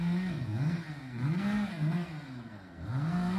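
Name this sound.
chainsaw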